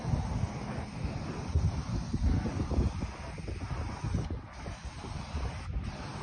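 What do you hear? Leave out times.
Carpet-cleaning machine running: a steady rushing hiss of spray and suction with a low machine hum beneath, and light regular strokes.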